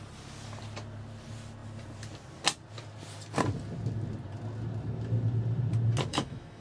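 Motorboat engine running at low revs with a steady hum, growing louder from about halfway through as the boat drives off. A few sharp clicks or knocks come on top, the loudest a little before the middle.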